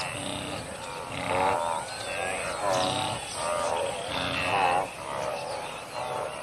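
A herd of wildebeest calling: many animals give repeated calls, one or two a second, overlapping one another.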